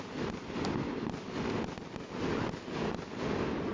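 Fireworks display: aerial shells bursting as an irregular string of sharp bangs and cracks, about two or three a second, over a constant background din.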